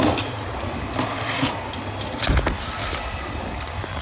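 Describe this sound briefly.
A small aluminium-and-plastic tripod being handled on a wooden table: about six sharp clicks and knocks at irregular intervals over a faint steady hum.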